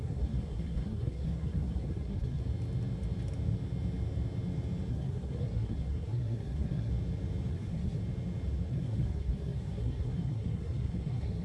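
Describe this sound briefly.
Cabin noise inside an Embraer 170 airliner in flight: a steady, loud rumble of its turbofan engines and the airflow.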